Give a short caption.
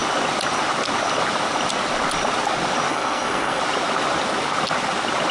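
Stream water rushing steadily over rocks, with a few sharp clicks in the first part.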